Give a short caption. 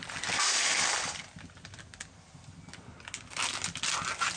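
Plastic instant-noodle packet crinkling as the dry noodles inside are crushed by hand.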